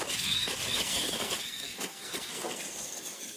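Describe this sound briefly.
Electric radio-controlled monster trucks racing on dirt: a high-pitched motor and gear whine that rises and falls with the throttle, over a steady rush of tyre and track noise.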